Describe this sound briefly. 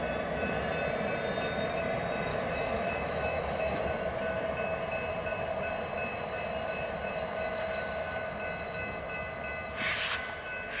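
A string of BNSF diesel locomotives rolling slowly past, with engines running and wheels on the rail, under several high steady tones.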